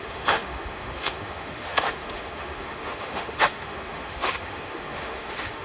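A small shovel crunching and scraping into snow: short scrapes, one every second or so, the loudest a little past halfway.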